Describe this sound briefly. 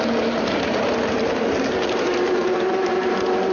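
Several sports-prototype race cars running at speed on a soaking wet circuit. Their engines hold a near-steady pitch, over a steady hiss of spray.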